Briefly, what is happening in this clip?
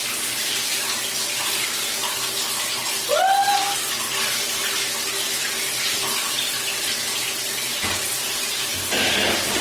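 Shower running in a glass cubicle: water spraying steadily.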